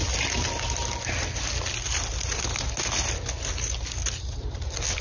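Dry pine needles and dead leaves crackling and rustling under a gloved hand picking fern fiddleheads, with a couple of sharp cracks about two and a half seconds in.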